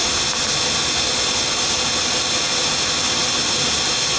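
Steady background hiss with one faint small click about half a second in, from the small steel parts of a Glock firing pin assembly as the spacer sleeve is fitted over the firing pin.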